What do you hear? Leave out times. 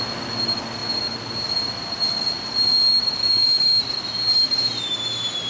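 MBTA commuter train's diesel locomotive sounding its multi-note air horn as it approaches and passes.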